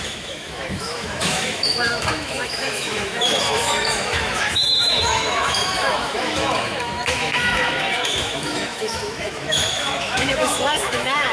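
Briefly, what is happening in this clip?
A basketball bouncing on a gym floor during a youth game, over steady chatter from the players and spectators, with the echo of a large gym.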